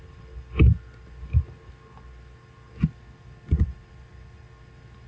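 A few isolated computer key presses and mouse clicks, four short knocks spread over several seconds, the second of them the loudest, over a faint steady electrical hum.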